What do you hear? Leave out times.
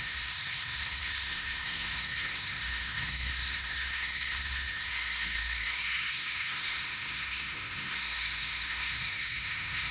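MicroTouch Solo rechargeable beard trimmer running against a beard, a steady high-pitched buzz. The trimmer is failing to cut the beard hair.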